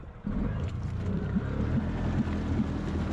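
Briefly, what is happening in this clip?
ATV engine revving hard and unevenly through deep mud, the revs climbing and falling again and again.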